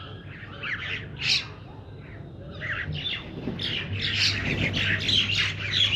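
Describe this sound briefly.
Crows cawing again and again among the calls of other birds.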